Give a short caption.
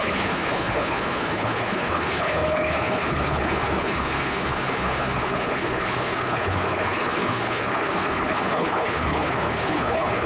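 Steady city street noise: passing traffic with indistinct voices nearby.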